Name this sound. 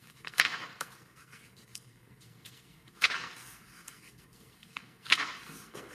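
page turning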